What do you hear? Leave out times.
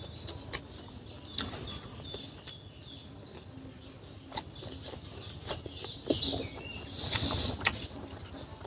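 Close-miked eating sounds as a man chews rice and barbecued pork taken by hand: irregular wet chewing and lip-smacking clicks.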